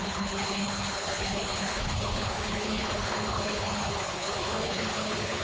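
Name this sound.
drone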